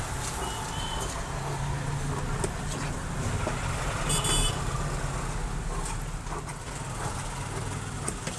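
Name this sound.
vehicle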